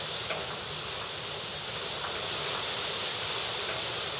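Steady rush of wind and splashing water on a moving shrimp cutter, over the low drone of its engine.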